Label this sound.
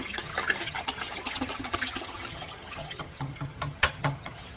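pouring water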